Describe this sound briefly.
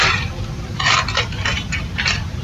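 Light handling noise.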